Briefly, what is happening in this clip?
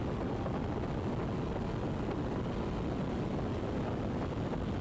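Yamaha XSR900's inline-three engine under hard acceleration at highway speed.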